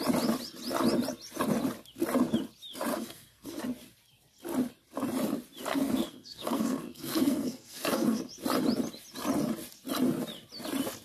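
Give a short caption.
Hand-milking a cow into a steel bucket.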